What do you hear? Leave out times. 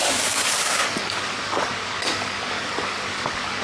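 Garden-hose spray nozzle spraying water onto a car wheel rim to rinse off the cleaning mix, a steady hiss of spray.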